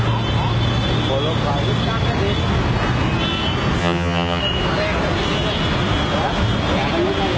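Steady outdoor street noise: a constant traffic hum with background voices and chatter.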